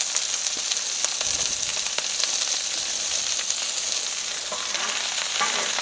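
Cubed andouille sausage and diced peppers sizzling in oil on a flat-top griddle at medium-low heat: a steady hiss with small crackles.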